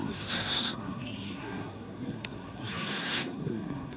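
Knife blade drawn across an oiled Arkansas whetstone in slow, even slicing strokes: a clear rasping stroke about half a second in, a fainter one, and another around three seconds in.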